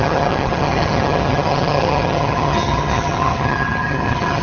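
MARTA heavy-rail train in the station: a steady low rumble with a few faint whining tones, and a brief high squeal about three and a half seconds in.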